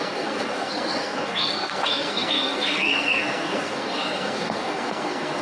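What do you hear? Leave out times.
Small birds chirping.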